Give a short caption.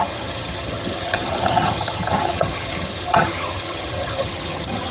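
Wooden spoon scooping cooked rice from one metal pot into a pot of stir-fried vegetables, with scattered sharp knocks and scrapes of the spoon on the pot rims.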